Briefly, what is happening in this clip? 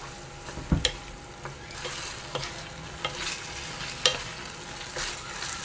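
Chicken pieces and garlic butter sauce sizzling in a pan while being stirred with a wooden spatula, which scrapes and knocks against the pan now and then.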